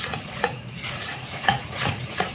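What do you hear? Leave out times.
Wire whisk stirring thick brownie batter in a plastic bowl: faint, irregular ticks and scrapes of the whisk against the bowl.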